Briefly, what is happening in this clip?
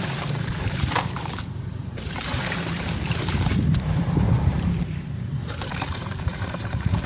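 Crumbled sand-cement cylinders pouring into a basin of water, with hands sloshing and squeezing the wet grey mass.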